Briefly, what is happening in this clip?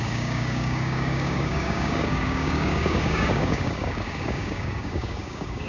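Motorcycle engine running as the bike rides off down the road, its pitch rising as it speeds up, with a vehicle horn tooting.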